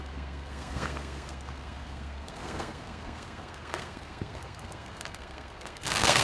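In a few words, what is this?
zipper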